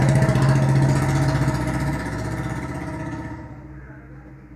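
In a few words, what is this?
vehicle engine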